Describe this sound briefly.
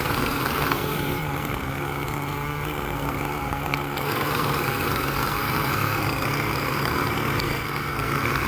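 Small nitro (glow-fuel) RC car engine during break-in.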